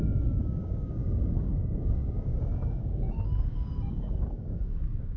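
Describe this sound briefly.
Wind buffeting the microphone: a loud, steady low rumble, with faint thin tones drifting in the background.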